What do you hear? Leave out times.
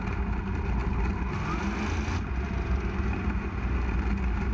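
360 sprint car's V8 engine heard onboard, running at a steady, even speed on a dirt oval.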